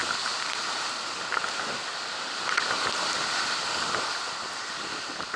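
Whitewater rapid rushing and splashing steadily around a raft, heard from on board. Sharp knocks cut through, a small one about half a second in and a louder one about two and a half seconds in.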